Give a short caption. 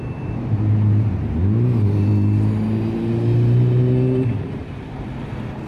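Steady street traffic at a city intersection: cars driving through with engine and tyre noise.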